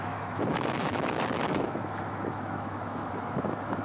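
Wind buffeting the microphone in the open bed of a moving pickup truck, over the steady hum of the truck and road. A loud rush of wind hits from just under a second in until about two seconds in, then eases back to the steady noise.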